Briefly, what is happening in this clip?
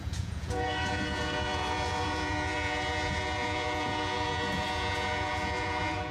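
Freight train cars rolling past with a steady low rumble while a diesel locomotive horn sounds three blasts, long, short, long.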